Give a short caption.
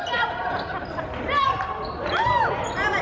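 A basketball being dribbled on a hardwood gym floor during live play, with sneakers squeaking and indistinct shouts and talk from players, coaches and spectators, all echoing in the gymnasium.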